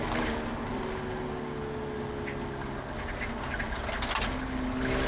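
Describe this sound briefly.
Eagle Talon's four-cylinder engine heard from inside the cabin while being driven hard.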